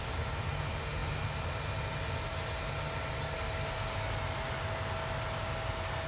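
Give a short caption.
Airbus A320-200 jet engines running at low power as the airliner taxis: a steady drone with a low rumble and a held whining tone.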